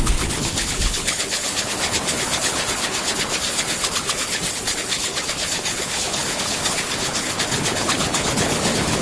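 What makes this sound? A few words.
ocean waves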